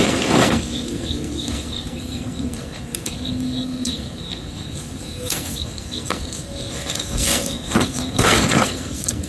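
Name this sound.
rustling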